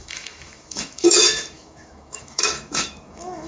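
A few short knocks and clinks of household objects being handled, the loudest about a second in.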